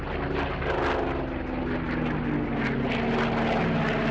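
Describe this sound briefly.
Rare Bear, a heavily modified Grumman F8F Bearcat racing plane, flying past with its big radial engine and propeller droning. The sound grows louder, and its pitch falls as the plane goes by.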